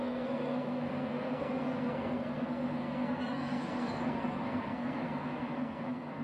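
British Rail Class 91 electric locomotive standing with its pantograph raised, its on-board equipment giving a steady hum with a low drone and a higher held tone.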